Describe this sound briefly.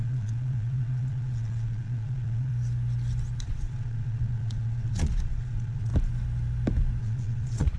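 A loud, steady low hum from a running machine, with scattered short taps and knocks of a butcher knife cutting and trimming a polar bear paw on a cardboard-covered board.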